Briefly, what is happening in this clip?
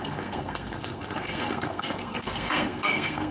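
Fish curry simmering and bubbling in a metal kadai.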